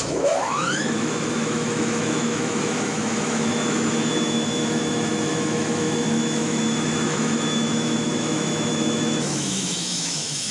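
150-horsepower electric motor of a Sullair LS-25 rotary screw air compressor starting: a click, then a rising whine as it spins up over about a second, settling into a steady running hum with whining tones. Near the end a loud hiss of air comes in.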